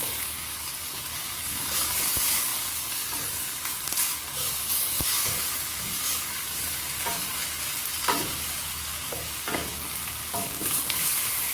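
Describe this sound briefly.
Sliced chicken and red onion sizzling in a stainless steel pot while a wooden spoon stirs them, scraping and tapping against the pot.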